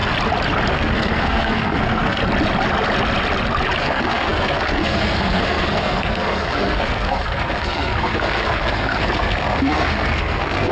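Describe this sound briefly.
Shallow creek water flowing and trickling steadily.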